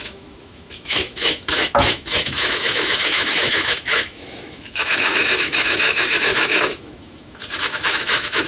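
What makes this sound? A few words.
wire brush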